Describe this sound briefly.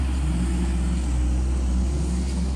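Bobcat S175 skid steer loader's diesel engine running steadily while it works.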